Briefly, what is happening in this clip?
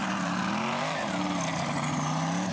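Mega truck engine revving hard and backing off over and over.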